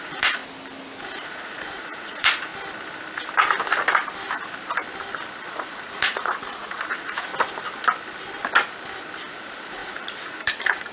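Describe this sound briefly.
Fine pointed parchment-craft scissors snipping through parchment paper while cutting out a pierced pattern.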